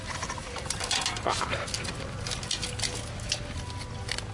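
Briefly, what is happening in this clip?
Capybaras chewing and tugging at hay through a wire-mesh fence.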